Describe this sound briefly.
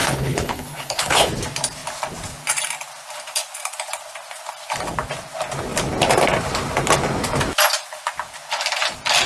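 Irregular metal clanks and rattles from a homemade steel crawler track and its toothed sprocket wheels being handled and fitted together.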